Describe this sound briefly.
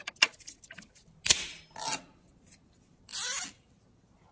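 Intermittent clicks, light knocks and scrapes of hands working a bicycle brake cable and mechanical disc brake caliper.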